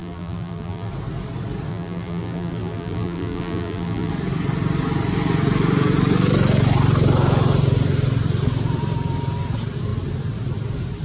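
A motor vehicle driving past, its engine growing louder to a peak about six and a half seconds in and then fading away.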